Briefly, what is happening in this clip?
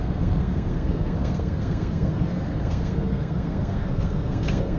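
Running noise of a moving tram heard from inside the car: a steady low rumble from the wheels and running gear on the rails.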